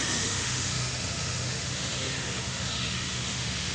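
Steady outdoor background noise, a low rumble under an even hiss, with two faint falling whistle-like sounds about two and three seconds in.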